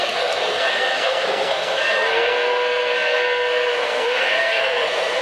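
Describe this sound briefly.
O-gauge model trains running on three-rail track, with a steady rolling rumble and rush of the wheels.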